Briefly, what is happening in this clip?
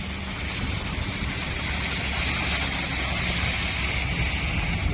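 Vehicle engines running steadily under a constant hiss.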